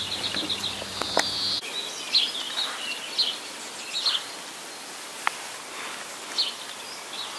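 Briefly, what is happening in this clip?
Small songbirds chirping in short high notes.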